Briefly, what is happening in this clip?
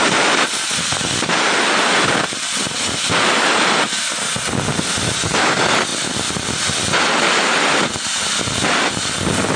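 Electric arc welding on a steel ship's hull plate.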